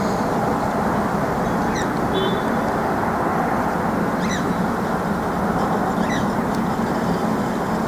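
Steady low rumble of a Boeing 777-300ER's GE90 jet engines as the airliner passes overhead on approach. A few short falling bird chirps sound over it, about one and a half, four and six seconds in.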